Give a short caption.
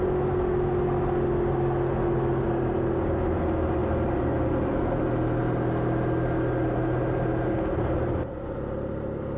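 Adventure motorcycle's engine running under way at fairly steady revs.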